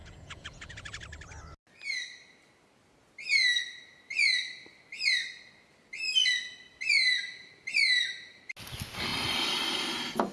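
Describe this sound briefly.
A string of animal sounds. First comes a rapid run of clicks from a Hispaniolan solenodon.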